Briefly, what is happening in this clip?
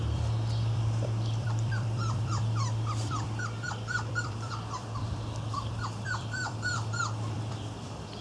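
Irish Terrier puppies whimpering and squeaking: two runs of short, high calls that drop quickly in pitch, over a steady low hum.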